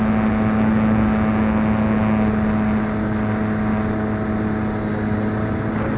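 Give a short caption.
Mini Talon FPV plane's electric motor and propeller running at steady throttle, heard through the onboard camera's microphone.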